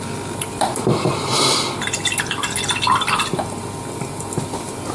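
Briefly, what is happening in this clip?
Small clicks and light knocks of a painted figure bust and a paintbrush being handled and set down, with a brief rustle and a run of tiny ticks.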